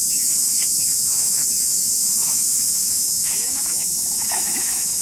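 Steady, high-pitched chorus of insects, droning without a break.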